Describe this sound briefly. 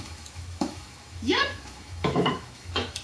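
Wooden pestle pounding fresh hot peppers in a wooden mortar.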